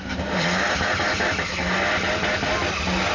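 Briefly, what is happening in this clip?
Car engine held at high revs during a burnout.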